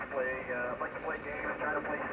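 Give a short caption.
A voice speaking over an amateur radio downlink from the International Space Station, played through the station's loudspeaker, with the thin, narrow sound of two-way radio audio.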